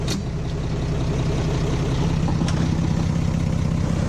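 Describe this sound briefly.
Nissan Diesel FE6 inline-six diesel engine of a UD Trucks Condor idling steadily, heard close up in the open engine bay, with the usual diesel clatter.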